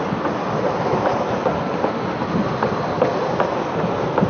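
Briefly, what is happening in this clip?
Onewheel Pint's single tyre rolling along a concrete sidewalk.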